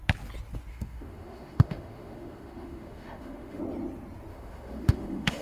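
Footballs being kicked and hitting a goalkeeper's gloves and the ground: a sharp thump right at the start, then about four more thumps, two of them close together near the end.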